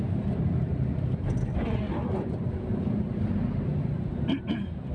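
Steady low rumble of road and engine noise from inside a moving car, with two brief clicks about four and a half seconds in.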